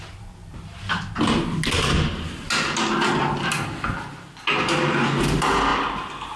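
Manual swing landing door and doors of a 1978 ZREMB passenger lift being opened and let go: a run of clunks, rattles and bangs of metal doors, with the loudest bang near the end as the landing door falls shut.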